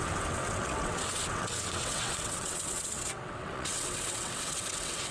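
Stick (shielded metal arc) welding on the steel plate of an excavator bucket: the arc crackles and hisses steadily, with a brief drop in the hiss about three and a half seconds in.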